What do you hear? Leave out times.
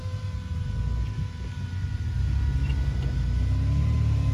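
Engines of off-road rock-crawling rigs rumbling at low revs as they crawl over boulders, with the revs rising and falling now and then.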